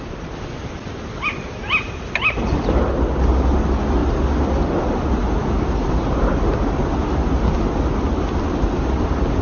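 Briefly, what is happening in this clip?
An owl calling at night.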